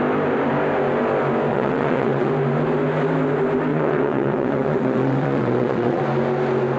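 Three-engine supercharged modified pulling tractor running at full throttle under load as it drags a weight-transfer sled, a loud, steady engine note with a slightly wavering pitch. The engines drop off near the end as the pull finishes.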